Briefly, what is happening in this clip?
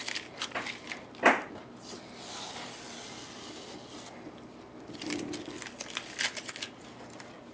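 Painter's masking tape being peeled off the edges of watercolour paper in several short rasping pulls, with a few sharp knocks on the table in between.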